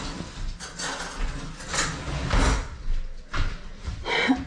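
A kitchen drawer sliding and cutlery rattling as a fork is fetched, with one sharp knock about two and a half seconds in.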